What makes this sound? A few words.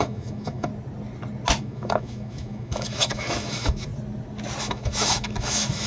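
smoke alarm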